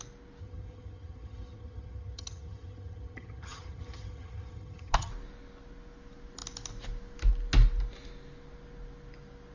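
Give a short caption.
Computer keyboard keys and mouse clicks, sparse and irregular.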